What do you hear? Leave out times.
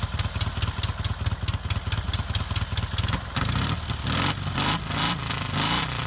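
1969 Ural sidecar motorcycle's flat-twin four-stroke engine idling with an even, rapid beat.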